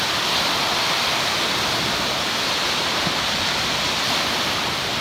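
Waves breaking on a Lake Huron sand beach: a loud, steady rush of surf with no let-up.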